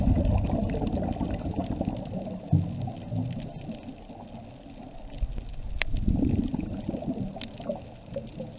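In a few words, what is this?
scuba bubbles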